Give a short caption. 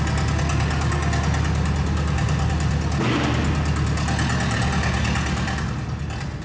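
An engine running steadily with a low hum.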